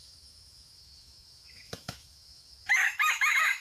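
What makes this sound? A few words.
rooster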